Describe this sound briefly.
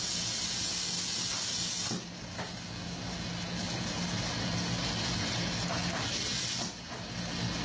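Glassworking bench torch flame hissing steadily and loudly.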